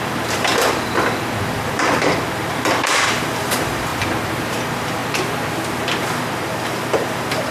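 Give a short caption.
A few sharp clicks and knocks of small hard objects being handled on a tabletop.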